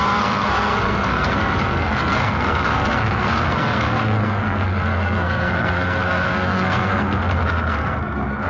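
Formula Mazda race car's rotary engine at speed on track, heard from the onboard camera with rushing wind. The revs drop as the driver lifts about seven and a half seconds in, then climb again under acceleration near the end.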